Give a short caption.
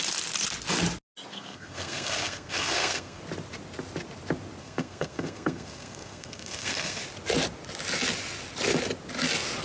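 Hands squeezing and pressing slime and soft clay: crackling, crunching and tearing in short bursts.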